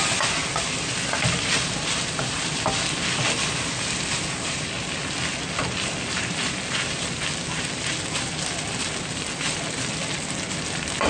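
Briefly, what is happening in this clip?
Rice with garlic and a freshly added sauce sizzling as it fries in a non-stick frying pan, stirred with a utensil that scrapes and clicks against the pan.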